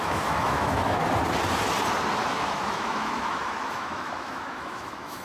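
A car driving past on the wet street, its tyres swishing on the wet road: the sound swells to a peak about one and a half seconds in and then slowly fades away.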